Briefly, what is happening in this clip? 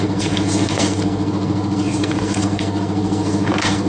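Short, light clicks and rustles at irregular intervals, from hands handling something at a desk, over a steady low hum.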